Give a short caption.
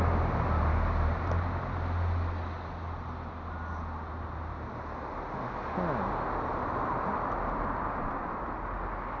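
Steady road traffic noise from the flyover overhead.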